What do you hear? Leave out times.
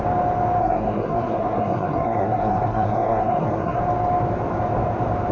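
Steady road and engine noise inside a vehicle's cab at highway speed: a low rumble with a constant high whine over it.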